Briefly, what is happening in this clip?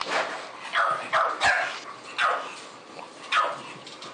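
Two bulldog-type dogs, one of them a shorty bull, barking in quick bursts as they play.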